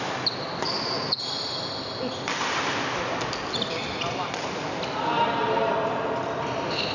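Badminton rally: sharp cracks of rackets striking a shuttlecock, several times, with court shoes squeaking on the sports floor, echoing in a large hall.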